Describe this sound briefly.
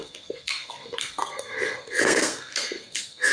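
Close-up mouth sounds of eating.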